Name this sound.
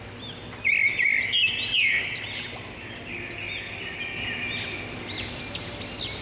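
bird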